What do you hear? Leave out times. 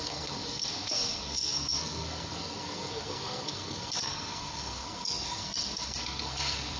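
Scattered metallic clinks and light knocks.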